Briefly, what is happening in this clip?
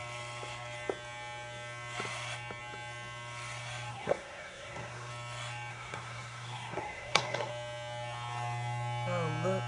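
Corded electric hair clippers buzzing steadily as they cut through thick natural hair during a head shave, with a few sharp clicks along the way.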